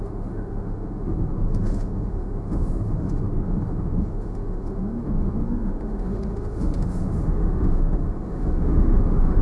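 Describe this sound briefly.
Land Rover Discovery 4 crawling over a rutted dirt track in low range, heard from inside the cabin.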